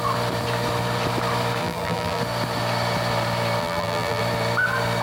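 Motorcycle engine running steadily with a low, even hum. A short high chirp starts repeating about every half second near the end.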